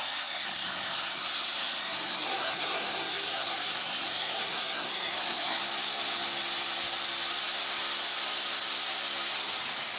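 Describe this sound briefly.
Corded electric drill running steadily as it bores into a plastered wall.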